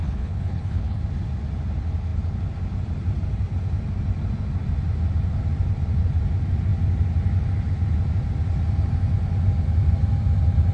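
GEK-class diesel-electric locomotive running close by with a steady low engine rumble that grows slightly louder, a faint thin whine joining in about halfway through.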